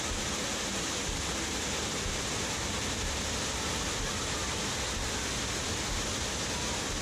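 A 25-foot waterfall roaring in full flow after weeks of rain: a steady, even rush of falling water.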